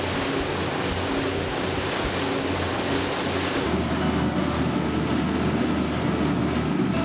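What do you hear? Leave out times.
Motorboat under way: a steady engine drone under the rushing wash of its wake and the wind.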